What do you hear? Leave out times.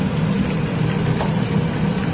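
Chicken pieces deep-frying in hot oil in a wok: a steady sizzle over a steady low hum, with a few faint clicks.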